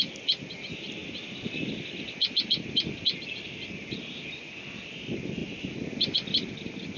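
Bird calls: short, sharp notes in quick bursts of four or five, heard at the start, about two and a half seconds in and again about six and a half seconds in, over a steady patter of rain.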